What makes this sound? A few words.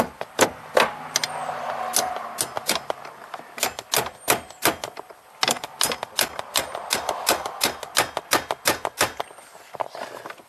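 hammer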